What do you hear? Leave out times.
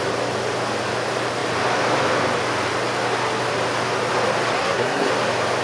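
Pressure-washer gun spraying a steady jet of water against a screen-printing screen, washing at the exposed photo emulsion to test how long it holds before breaking down.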